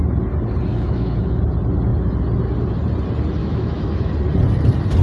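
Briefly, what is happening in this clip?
Steady low engine and road rumble inside a manual Daihatsu car's cabin as it drives along a street.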